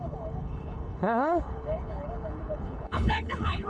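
Steady rumble of highway traffic, with brief bits of people talking over it; about three seconds in the sound changes suddenly and closer talk follows.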